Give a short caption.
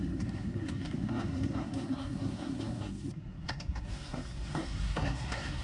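Mushrooms frying and sizzling in a steel wok, with a metal spatula stirring and scraping and several sharp clicks against the pan.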